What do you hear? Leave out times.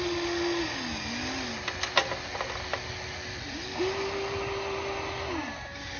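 Huina 1594 RC excavator's electric motors whining in short spells, each rising, holding and falling as the boom, arm, bucket and swing are worked. Gravel clicks now and then under the bucket.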